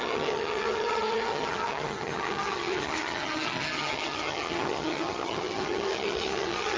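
Several small winged sprint-type race cars running at speed together, a steady engine drone that wavers in pitch as they circle the track.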